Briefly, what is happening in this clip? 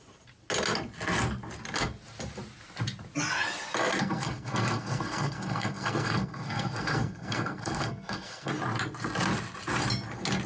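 Hand tools working on a Price Pfister tub and shower valve stem in a tiled wall: irregular scraping and rubbing with small clicks and knocks of metal on metal.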